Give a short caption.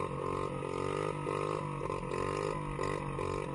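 Dirt bike engine running under way, its pitch repeatedly rising and falling with the throttle.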